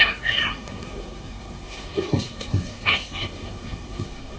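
Cat meowing twice: a short wavering call at the start and another about three seconds later, with a few soft thumps between.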